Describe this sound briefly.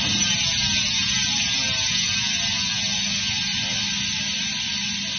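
Industry 9 Hydra freehub with 690 points of engagement buzzing as the hand-spun rear wheel coasts.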